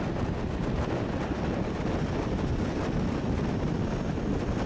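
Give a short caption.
Wind buffeting a microphone held out of the window of a moving train, over the steady noise of the train running along the track.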